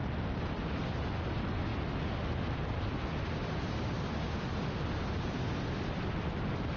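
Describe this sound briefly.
AutoGyro MTOfree gyroplane in cruising flight: a loud, unbroken rush of wind over the microphone with a steady engine drone beneath it.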